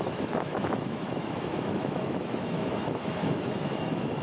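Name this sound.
airliner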